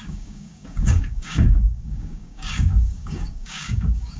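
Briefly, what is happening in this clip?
Wrench turning a Honda Pilot V6 over by hand to bring the cam timing marks into line: several short bouts of clunking and clicking.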